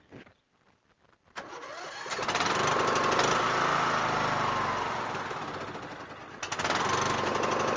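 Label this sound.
lawn tractor engine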